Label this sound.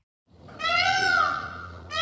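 peacock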